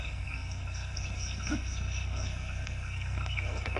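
Birds calling outdoors: a quick run of high, arching chirps repeated about four times a second, over a steady low rumble. Near the end come a few sharp smacks, the loudest sounds.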